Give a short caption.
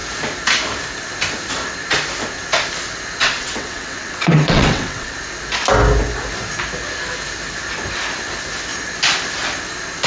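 Irregular knocks and clacks as a long-handled floor-cleaning pole is worked over a tiled kitchen floor, with a few sharper, louder knocks. A faint steady high whine runs underneath.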